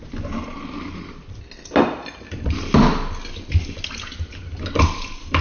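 A lever-arm lemon press being worked by hand: several sharp metal clunks from the press, the loudest a little past halfway, with lemon juice running and dripping into the steel cup in between.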